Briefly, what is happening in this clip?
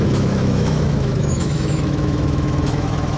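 Forklift engine running loud as the machine drives, revving up and down, with frequent sharp clicks and rattles.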